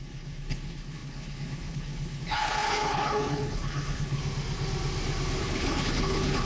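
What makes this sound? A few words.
train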